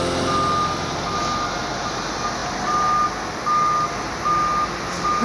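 A wheel loader's reversing alarm beeping at one steady pitch, about one beep every 0.8 seconds, over a background of machine rumble.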